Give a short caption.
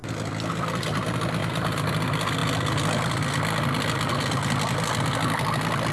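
A boat engine idling steadily with an even low hum. It begins abruptly a moment in.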